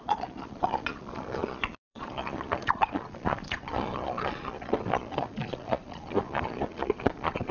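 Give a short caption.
A man chewing and slurping spicy whelk and somen noodles close to the microphone: a steady run of small bites and wet mouth sounds.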